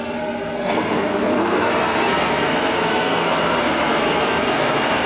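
Sachman bed milling machine's universal-head spindle drive running unloaded with a steady gear hum, then shifted up about a second in and spinning up, with a brief rising whine, to a louder steady run at its top speed of 2000 rpm. It runs without any abnormal gear noise.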